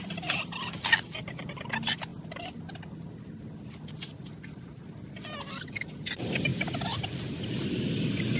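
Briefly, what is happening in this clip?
Backyard chickens clucking softly among scattered taps and scratches.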